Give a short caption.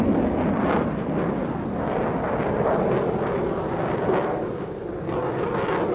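RAF Eurofighter Typhoon's twin Eurojet EJ200 jet engines in afterburner during a display pass.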